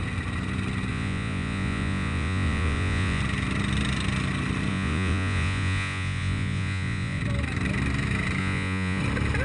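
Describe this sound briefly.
ATV engine idling steadily, its pitch wavering up and down at times.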